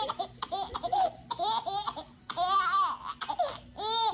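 A baby laughing in a series of short high-pitched bursts.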